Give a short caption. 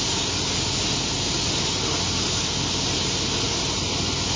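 Engine of a self-propelled tracked round-bale wrapper running steadily as the machine turns a bale being wrapped in film: a low, even hum under a constant hiss.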